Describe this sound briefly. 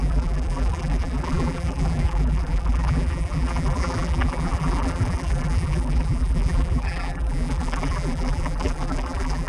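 Wind buffeting a GoPro microphone on a mountain bike descending a loose, rocky trail at speed, with tyres crunching over stones and the bike rattling in many quick knocks.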